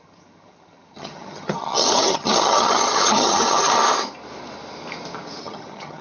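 A person slurping tsukemen noodles up from the dipping broth: a loud hissing slurp starting about one and a half seconds in and lasting about two and a half seconds, with a short break partway through.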